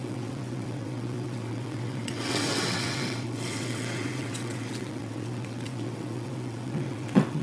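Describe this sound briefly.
Paracord being worked and pulled through the holes of metal lamellar plates by hand.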